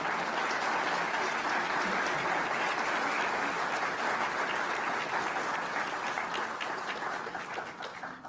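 Audience applauding, a steady clatter of many hands that tapers off and dies away near the end.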